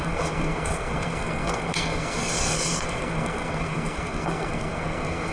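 Chopsticks and a spoon stirring herbs into a bowl of noodle soup: soft wet squishing and sloshing of broth, with a sharp clink of a utensil on the bowl about two seconds in. A low steady hum runs underneath.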